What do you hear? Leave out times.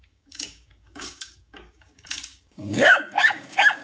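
Dogs playing indoors, with scattered knocks and short dog noises.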